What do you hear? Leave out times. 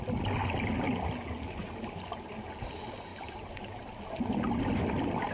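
Scuba diver breathing through a regulator, heard underwater.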